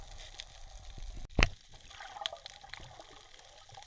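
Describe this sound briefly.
Water sloshing and gurgling around a submerged camera.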